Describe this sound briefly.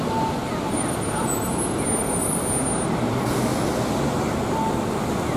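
Steady outdoor background rumble of a station plaza.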